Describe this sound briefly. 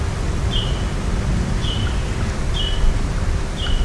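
Outdoor ambience.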